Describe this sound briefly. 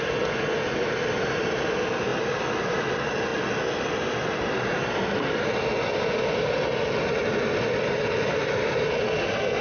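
Pet hair dryer blowing steadily at close range: a constant rush of air with a steady hum.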